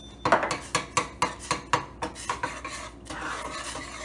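Metal serving spoon clinking against a small glass bowl as the flour is knocked out, then stirring flour into water in a metal saucepan for a water roux, the spoon knocking against the pan about twice a second before settling into a steadier scraping.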